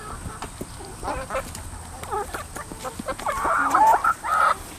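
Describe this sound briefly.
A flock of backyard chickens, hens and a rooster, clucking and squawking in a steady run of short calls as they crowd in to be hand-fed treats.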